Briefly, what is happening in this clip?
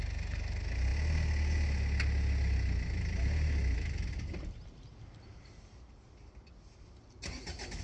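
Wind buffeting the microphone.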